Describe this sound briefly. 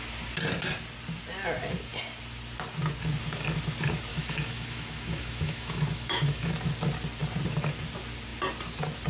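A wooden spoon stirring and scraping chicken broth in a hot skillet, loosening the browned bits left from frying chicken, while the broth sizzles.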